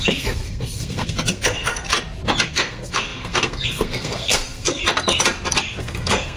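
Ratchet wrench clicking in quick, irregular runs as it turns bolts on a car's transmission support bracket, with chickens clucking in the background.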